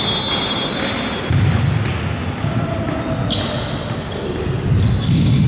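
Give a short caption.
Volleyball rally in an echoing sports hall: sharp hits on the ball and high shrill squeaks or whistles.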